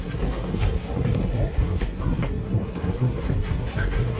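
Passenger coaches rolling past at close range, their steel wheels rumbling and clicking over the rail joints.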